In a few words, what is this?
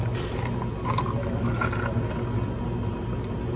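pouring liquid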